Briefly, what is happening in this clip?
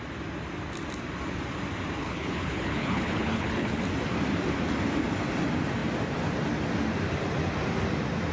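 Class 37 diesel-electric locomotive, with its English Electric V12 diesel engine, running through a station without stopping.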